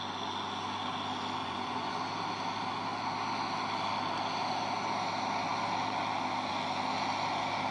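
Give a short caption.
John Deere 6910 tractor's six-cylinder diesel engine working steadily under load as it pulls a five-furrow plough through the soil. It grows gradually louder as the tractor comes closer.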